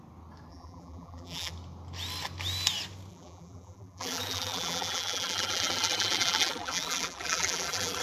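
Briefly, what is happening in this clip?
Power drill boring into an aluminium door-rail profile, a notch cut-out in the bottom rail.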